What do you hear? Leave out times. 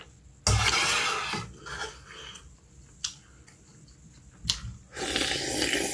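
Close-up eating sounds of beef tripe and intestine soup: chewing, a metal spoon clicking and scraping in a metal pot, and several long noisy slurps.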